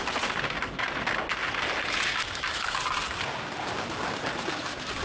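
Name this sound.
skis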